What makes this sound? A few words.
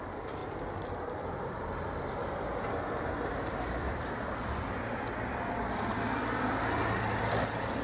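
traffic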